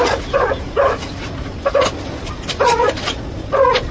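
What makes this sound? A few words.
animal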